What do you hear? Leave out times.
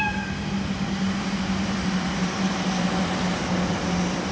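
Distant approaching freight train hauled by an EF210 electric locomotive, a growing rush and rumble of the train on the rails.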